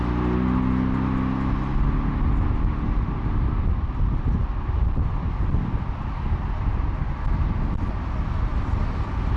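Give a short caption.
Cars driving along a road, heard from a moving vehicle: steady road and wind noise with an engine running.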